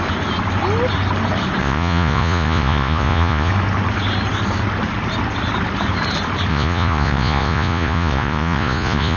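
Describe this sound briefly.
Wind buffeting the microphone outdoors.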